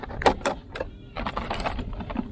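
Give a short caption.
Irregular clicks, rattles and small splashes from a round hand scoop net being lifted and handled in shallow water.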